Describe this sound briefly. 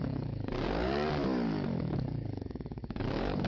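Kawasaki GPZ 500 parallel-twin engine revved through a Barracuda aftermarket silencer with its dB killer baffle removed.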